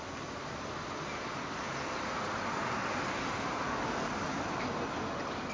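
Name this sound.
road traffic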